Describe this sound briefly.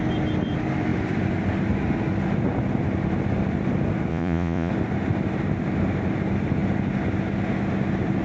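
Sonalika DI-50 RX tractor's diesel engine running steadily at a constant pace while the tractor drives along a paved road, heard from the driver's seat.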